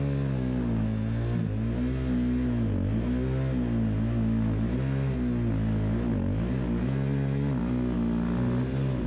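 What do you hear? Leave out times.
KTM snow bike's engine running steadily while being ridden.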